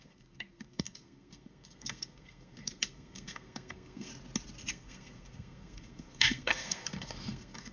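Light clicks and scraping of a plastic speaker trim ring being pried at around the bass driver with a kitchen utensil, with a louder cluster of clicks about six and a half seconds in.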